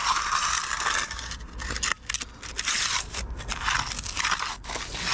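Marshalltown steel gauging trowel scraping across the surface of firming wet concrete: a gritty scrape in several strokes of a second or two each, working out the tamp marks and drawing the cream up for the final finish.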